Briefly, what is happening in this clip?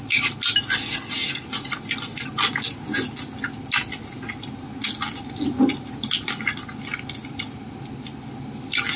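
Close-miked chewing and wet mouth sounds of someone eating steamed pomfret and rice by hand: many short clicks and lip smacks.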